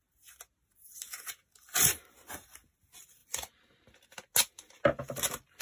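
Adhesive tape being pulled off the roll and torn, a string of short rasping pulls and rips with a few sharp clicks; the loudest rip comes about one and a half seconds in, and a longer pull near the end.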